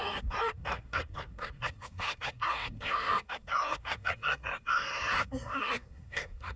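Red fox making rapid, high-pitched chattering calls, short yelps several a second with a longer whining call about four and a half seconds in: the playful cackling of a fox being hand-wrestled.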